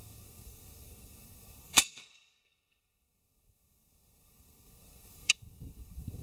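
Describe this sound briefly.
Suppressed AR-15 rifle firing from a bipod: three sharp shots.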